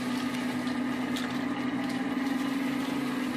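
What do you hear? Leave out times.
Fishing boat machinery running with a steady hum, with scattered sharp knocks and clicks over it.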